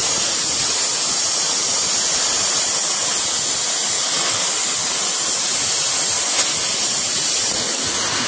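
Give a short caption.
A 200A CNC plasma cutter cutting 10 mm carbon steel: the plasma arc and its air jet give a loud, steady hiss.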